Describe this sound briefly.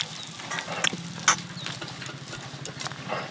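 Thick fish curry being poured and scraped out of a metal wok into a steel plate: a spoon clinks and knocks against the metal several times, with the soft slop of the gravy.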